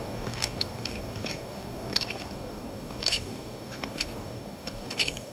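Slow, uneven boot footsteps crunching on a dirt street, some steps with a light metallic clink, over a steady low background hiss.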